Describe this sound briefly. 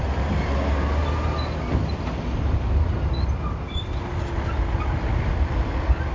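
Heavy dump trucks loaded with earth driving past on a dirt road: the low rumble of their diesel engines mixed with tyre and road noise.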